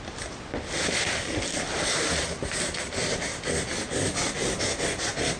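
A large knife blade cutting through the wrapping of a cardboard parcel: a quick run of short scraping, rasping strokes.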